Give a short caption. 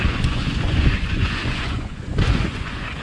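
Wind buffeting an action camera's microphone and a mountain bike's tyres rumbling over a dirt and gravel downhill trail at speed.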